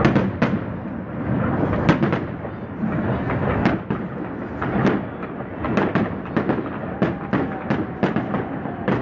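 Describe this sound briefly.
Aerial firework shells bursting in steady succession: deep booms mixed with many sharp cracks.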